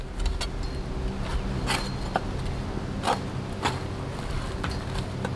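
Scattered sharp knocks and clicks of a long T-handled hand tool being pushed down into stony, leaf-strewn ground, with the loudest knock about halfway through, over a faint steady hum.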